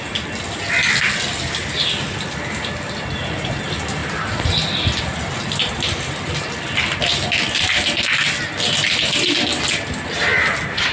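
Water splashing as a stream of water lands on leafy balcony plants, in uneven bursts that are heaviest about two-thirds of the way through.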